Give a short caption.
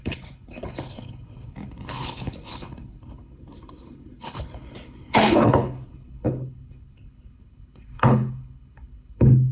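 Cardboard perfume box being handled and opened: scraping and rustling of the card as the flaps are worked and the contents slid out.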